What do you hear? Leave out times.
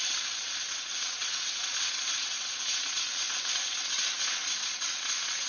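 MIG welding arc from a 250-amp MIG welder, crackling steadily in two runs.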